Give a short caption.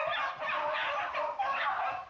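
A pack of beagles baying in full cry, many voices barking and bawling over one another almost without a break: the hounds are running a rabbit's track.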